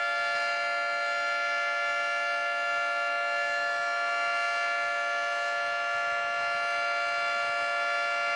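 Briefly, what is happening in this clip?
Federal Signal 3T22 three-tone outdoor warning siren finishing its wind-up.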